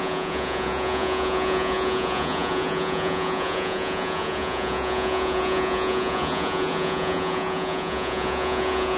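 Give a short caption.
Vacuum cleaner running steadily: a constant rush of air with an unchanging motor hum and a faint high whine.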